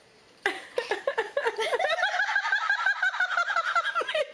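High-pitched giggling and laughter, starting after a short lull about half a second in and carrying on as a long wavering giggle.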